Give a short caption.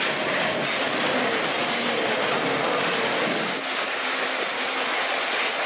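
Paper-tube factory noise.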